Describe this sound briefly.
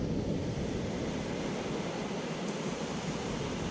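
Ocean surf washing onto the beach, a steady rushing noise, with wind rumbling on the microphone.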